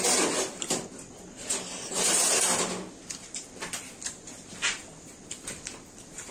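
Fingers mixing and scooping rice and potato curry on a metal plate, with soft scraping and clicking and one louder scrape a little after two seconds in.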